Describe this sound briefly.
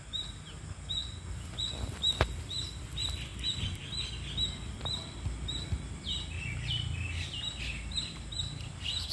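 Birds chirping.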